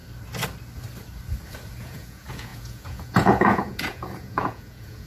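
Small wooden blocks knocking and clattering as they are picked up and set down with tongs on wooden deck boards, a few single knocks and then a louder cluster of clacks about three seconds in.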